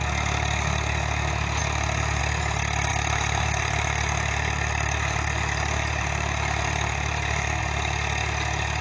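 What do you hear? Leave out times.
Eicher 380 tractor's three-cylinder diesel engine running steadily under load as it drives a rear-mounted rotavator churning through the soil.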